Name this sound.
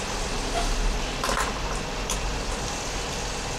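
background noise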